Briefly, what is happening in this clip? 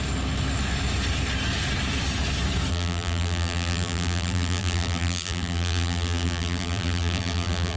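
Several Canadian National diesel locomotives working past, their engines a loud, steady low drone.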